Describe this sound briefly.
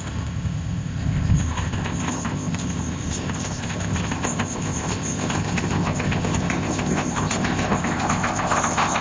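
Komatsu D20P crawler dozer working: its diesel engine runs steadily under the clatter of the steel tracks.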